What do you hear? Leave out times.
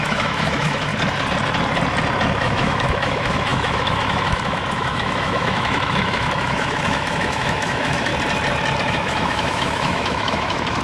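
50 hp Evinrude/Johnson two-stroke outboard motor idling low and steady just after a cold start.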